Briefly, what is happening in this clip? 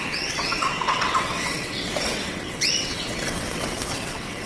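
Canaries in a flight cage giving a few short rising chirps, with wings fluttering as one is caught by hand.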